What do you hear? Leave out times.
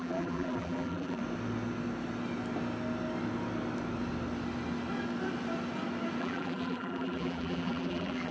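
A steady low machine hum at an unchanging pitch.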